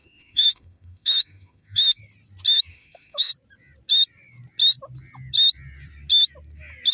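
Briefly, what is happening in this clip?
Grey francolin calling.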